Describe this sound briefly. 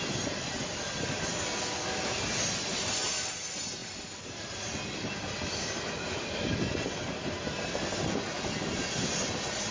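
Freight train of covered hopper cars rolling past, its steel wheels clattering steadily over the rail joints.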